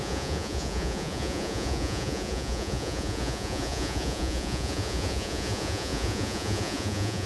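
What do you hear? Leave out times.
Engine of a river passenger boat running steadily under way, heard on board.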